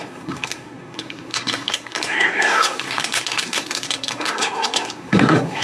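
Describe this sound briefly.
Cats meowing again and again, about five meows that each rise and fall in pitch, over sharp clicks of scissors snipping a stick of pet food and the crinkle of packaging.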